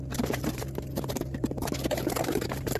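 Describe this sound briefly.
Scissors cutting through corrugated cardboard: an uneven run of crunching snips and clicks, with the cardboard pieces rustling as they are turned and moved.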